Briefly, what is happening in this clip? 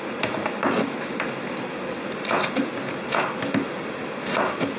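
Knife chopping on a cutting board.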